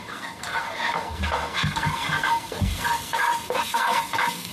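Minced garlic sizzling in hot oil in a pan, stir-fried with a utensil that scrapes and taps the pan a few times a second.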